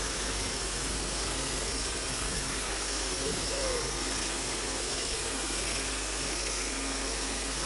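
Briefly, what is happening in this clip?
Bush ambience.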